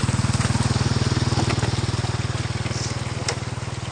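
A small engine running steadily with a fast even pulse, slowly fading after about two seconds. A few light knocks come over it.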